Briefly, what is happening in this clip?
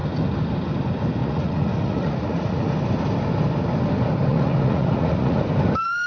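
A 060-DA (LDE2100) diesel-electric locomotive's engine runs steadily as the locomotive shunts slowly.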